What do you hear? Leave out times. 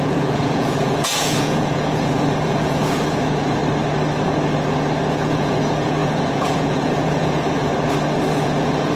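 Trash truck's diesel engine running steadily.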